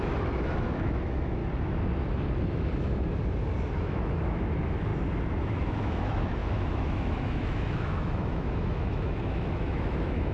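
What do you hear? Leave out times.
Busy road traffic passing in a steady stream, a continuous din of engines and tyres.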